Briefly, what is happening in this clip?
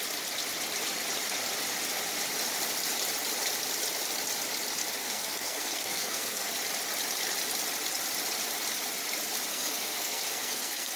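Heavy rain pouring down steadily, a dense even hiss.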